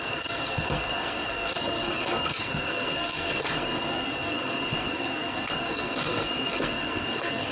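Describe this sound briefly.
Scattered clicks, knocks and scrapes of a metal tool working among glowing coals in a small homemade furnace while a big lump of molten rock is pulled out, with a few louder knocks. A steady high whine runs underneath.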